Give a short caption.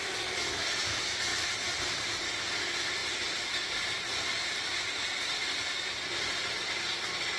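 Personal bullet-style blender motor running as the cup is pressed down on the base, blending watermelon pieces, spinach, ice cubes and water.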